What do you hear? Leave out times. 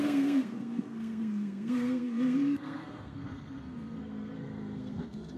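Off-road race vehicles' engines revving hard as they blast past on a dirt desert course, the pitch rising and falling with each shift and throttle lift. Several go by in turn.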